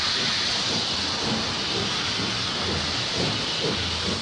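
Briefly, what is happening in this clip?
LMS Stanier Black Five 4-6-0 steam locomotive No. 5428 pulling away with its train, cylinder drain cocks open: a loud, steady hiss of steam over regular exhaust beats.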